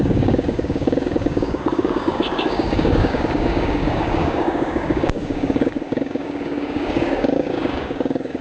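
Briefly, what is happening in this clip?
200cc Gladiator GP-2 motorcycle engine running steadily on the move, with wind and road noise.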